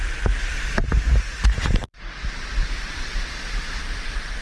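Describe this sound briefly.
Waterfall and whitewater rushing loudly and steadily in a narrow canyon.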